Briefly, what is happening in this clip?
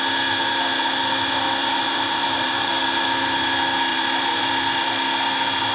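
A CNC milling machine's spindle runs with a steady multi-toned whine as a small end mill cuts a solid steel part.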